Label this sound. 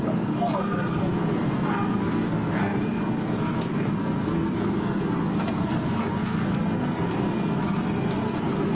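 heavy equipment engine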